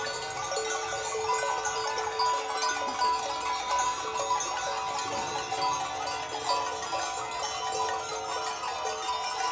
Patmos, Liginou, Griechenland - Ziegenherde
ca. 80 Ziegen mit ihren Glocken.
Juni 2002
Patmos, Greece, June 2002